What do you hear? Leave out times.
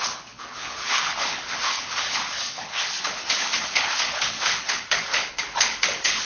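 Hand scraping of a plastered wall.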